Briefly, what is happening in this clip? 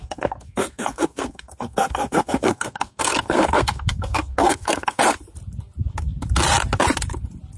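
A knife sawing and cutting through a thin plastic bottle: runs of quick scratchy, crackling strokes with short pauses between them, the plastic crinkling under the blade.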